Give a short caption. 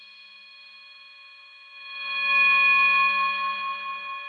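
A bell-like ringing tone with several overtones.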